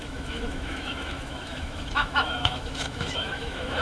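Outdoor football-match ambience: a steady low wind rumble on the microphone with distant players' voices, and a short cluster of sharp knocks and calls about two to three seconds in.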